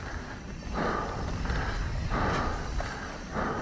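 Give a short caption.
Mountain bike ridden over a rough trail.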